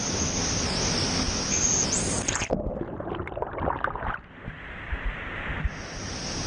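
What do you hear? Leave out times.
Churning waterfall plunge pool heard by a camera dipping in and out of the water. It alternates between the full hissing rush of the falling water above the surface and a muffled underwater rumble with bubbling and low thuds.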